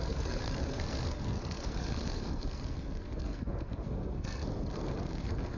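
Steady wind noise rumbling on the microphone of a camera riding a mountain bike at speed, mixed with the hiss of tyres on the trail and scattered small clicks and rattles from the bike.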